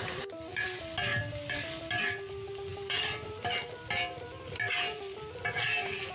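A spatula scraping and turning mustard flowers and garlic cloves frying in oil on a flat metal pan: repeated short scrapes, roughly two a second, over a light sizzle.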